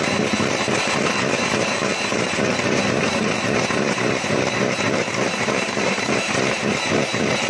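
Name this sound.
hand mixer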